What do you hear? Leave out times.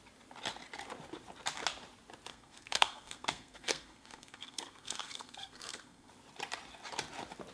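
Crinkling and rustling of foil-wrapped trading card packs and cardboard box parts being handled, with irregular sharp clicks and taps.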